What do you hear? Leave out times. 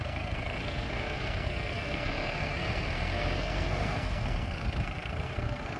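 Engine and road noise of a moving vehicle heard from inside it: a steady low rumble with tyre hiss.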